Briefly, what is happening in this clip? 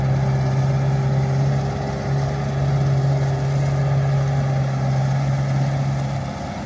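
Farm tractor engine running steadily as it pulls a rotary hay tedder through cut grass.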